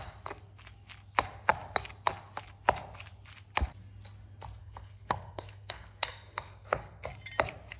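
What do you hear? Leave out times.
Granite pestle pounding raw meat into a garlic and shallot paste in a granite mortar. A few spaced strokes come first.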